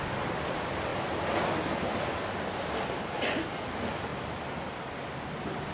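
Steady rushing noise of wind and surf on a blustery seafront, with a short sharp noise about three seconds in.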